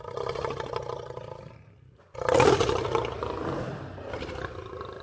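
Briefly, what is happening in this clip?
Recorded big-cat roars: three long roars, one after another, with the last the loudest.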